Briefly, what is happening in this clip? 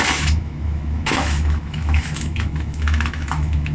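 A shoe sole crushing French fries and McDonald's paperboard fry cartons on a tile floor: irregular crinkling and crackling with sharper cracks now and then, over a steady low hum.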